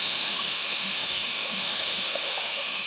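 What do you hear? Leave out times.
Hand drill spinning a Vortex Power Mixer paddle through wet concrete in a five-gallon bucket: a steady, splashy churning wash.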